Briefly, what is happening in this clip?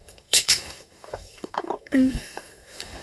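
Plastic DVD case and disc being handled while the disc is pressed on its centre hub.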